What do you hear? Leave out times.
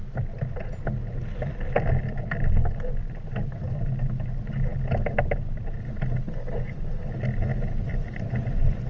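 Water rushing and slapping against the hulls of a small sailing catamaran under way, over a steady low rumble, with irregular splashes and knocks.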